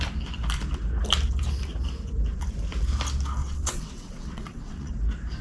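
Close-up chewing and wet mouth clicks of a man eating chicken kottu, chopped roti with devilled chicken, along with his fingers squishing into the pile of food. The clicks come irregularly, several a second.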